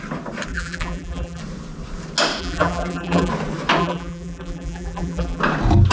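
Scattered light clicks and knocks of pliers and metal parts being handled under a riding mower's frame, with a sharp click a little over two seconds in and a dull thump near the end.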